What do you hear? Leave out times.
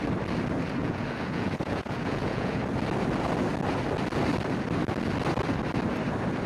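Wind rushing over the microphone of a camera mounted on a moving electric scooter.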